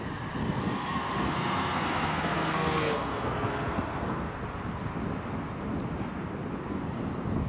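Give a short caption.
Highway traffic passing alongside: vehicles go by one after another in rising and falling swells of tyre and engine noise, over a steady rumble of wind on the microphone.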